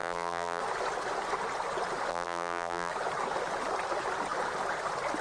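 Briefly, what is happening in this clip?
Flowing river water: a steady, even rush that holds the same level throughout.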